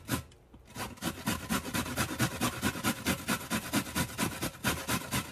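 Carrot being grated on a four-sided stainless steel box grater: quick rasping strokes, a few at first, a short pause, then a steady run of about four a second that stops near the end.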